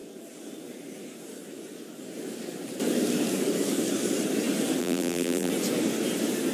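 Congregation praying aloud all at once, many voices blending into a dense, steady crowd sound that starts faint and rises sharply about two and a half seconds in.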